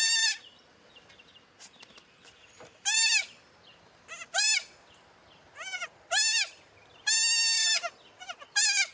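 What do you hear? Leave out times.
Baby goats bleating over and over: about a dozen high-pitched calls, some short and some drawn out.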